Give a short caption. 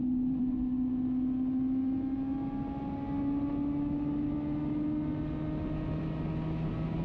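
Four-cylinder sport motorcycle engine running steadily at high revs under way.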